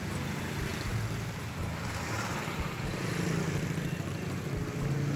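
Road traffic close by, with motorcycles and cars driving past and their engines running steadily.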